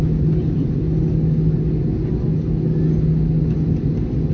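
Cabin noise of an airliner taxiing after landing: its jet engines running at taxi power under a steady low rumble with a constant hum.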